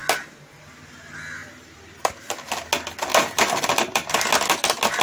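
Knife cutting a steamed corn-semolina cake in an idli-steamer tray, its edge clicking and scraping against the metal tray in quick taps: a couple at the start, then a dense run from about two seconds in.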